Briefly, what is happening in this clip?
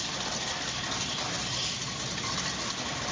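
Remote-controlled tracked demolition robot cutting into a blast furnace trough lining with an arm-mounted rotary drum cutter: a loud, steady grinding and hiss of machine and cutting.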